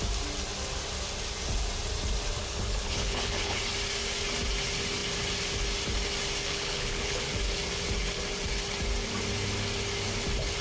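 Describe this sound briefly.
Sous-vide T-bone steak searing in butter in a nonstick wok.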